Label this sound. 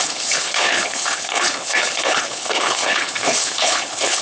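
spatula stirring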